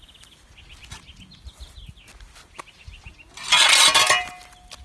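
A hen gives a loud, harsh squawk of under a second, about four seconds in, after faint high chirping.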